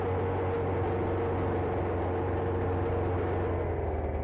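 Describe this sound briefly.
1970 Ski-Doo Olympique's 399 cc two-stroke twin engine running low.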